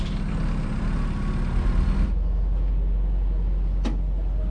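Engine and road noise heard from inside a moving city bus: a steady low rumble. The higher hiss drops off a little over two seconds in, and a single sharp click comes about four seconds in.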